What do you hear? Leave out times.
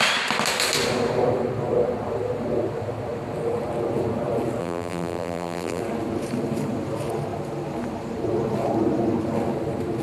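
Fireworks packed inside a desktop computer tower going off.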